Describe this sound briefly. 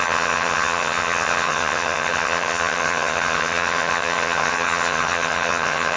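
Heavy diesel engines running steadily: a Belarus MTZ-1221 tractor towing a stuck KamAZ truck.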